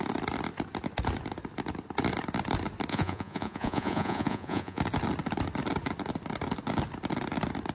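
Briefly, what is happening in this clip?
Aerial fireworks shells bursting in rapid succession.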